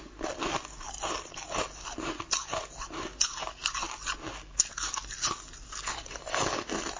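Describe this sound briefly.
Close-miked crunching and chewing of frozen ice pops: a dense run of crackly bites into hard ice throughout.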